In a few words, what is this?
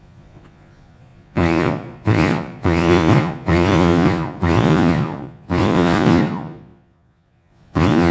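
food chopper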